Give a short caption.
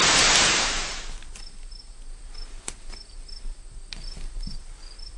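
Crickets chirping: short high chirps repeating in a quiet night ambience.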